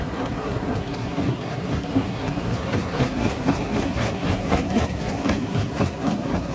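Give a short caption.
Stone jaw crusher plant running: a steady, dense mechanical clatter and rattle, with a heavy diesel engine running under it.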